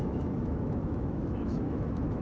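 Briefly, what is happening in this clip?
Steady road, tyre and engine noise heard inside a police patrol car driving at over 100 mph.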